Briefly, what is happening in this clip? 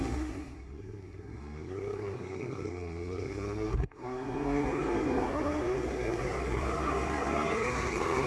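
Aprilia RSV4's V4 engine heard on board the motorcycle under hard acceleration.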